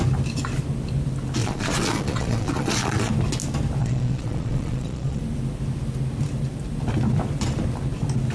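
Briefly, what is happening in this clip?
A guinea pig scurrying and scrabbling on fleece bedding inside its cage.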